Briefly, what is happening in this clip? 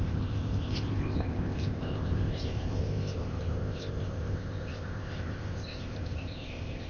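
Waterhole bush ambience: many small birds chirping.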